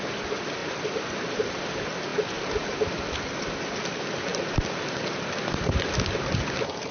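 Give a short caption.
Heavy rain falling in a thunderstorm.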